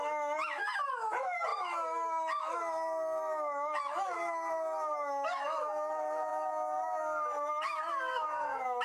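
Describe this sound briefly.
Dogs howling together: long wavering howls that slide up and down, over a steady held note that runs almost throughout.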